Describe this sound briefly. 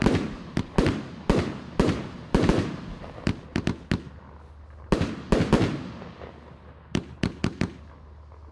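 Riakeo Shameless compound firework cake, 101 shots from 30 mm tubes, firing: rapid volleys of shots launching and bursting with sharp cracks.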